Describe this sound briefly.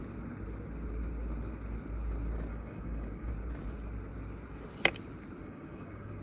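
Steady low rumble of a ride on a CTEC chairlift.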